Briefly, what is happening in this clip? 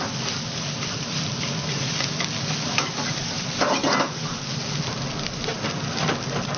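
Fried rice sizzling steadily in a wok over a gas flame while it is stirred and pressed with a spatula, with a few louder scrapes of the spatula against the pan now and then.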